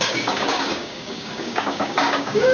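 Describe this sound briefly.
Children's excited exclamations, their voices sliding up and down in pitch, over the clatter of black steel frying pans knocking on a gas range as thin pancakes are tossed and flipped, with pancakes sizzling in the pans.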